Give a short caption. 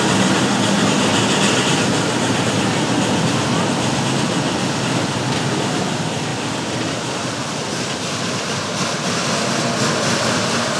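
Narrow-gauge geared steam train moving away.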